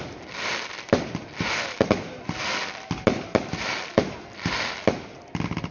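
Fireworks display with aerial bursts going off overhead: a rapid string of sharp bangs, about two a second, with crackling between them.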